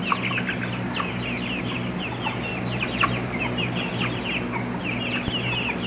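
A pen of young chickens, mostly Cornish Cross broilers, peeping and cheeping on and on, many short high chirps overlapping several times a second. A steady low hum runs underneath.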